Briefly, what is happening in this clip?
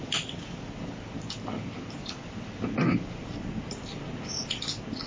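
Close-up eating sounds: a person chewing noodles and sausage, with small wet mouth clicks and smacks and light taps of a fork on a plate.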